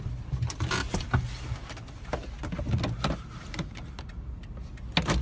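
Low steady rumble inside a car, with scattered sharp clicks and knocks at the door and window edge, the loudest about five seconds in.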